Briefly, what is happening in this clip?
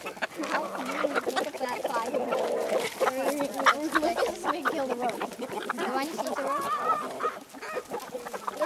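A flock of chickens clucking while pecking at food.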